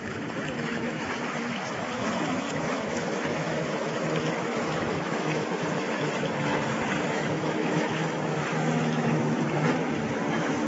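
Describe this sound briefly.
Steady wash of lake water lapping against the rocks of a pier, with a faint low hum underneath.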